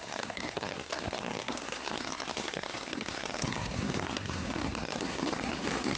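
Heavy rain pattering steadily, dense drops striking the tarp and the ground. About three and a half seconds in, a steady low rumble joins it.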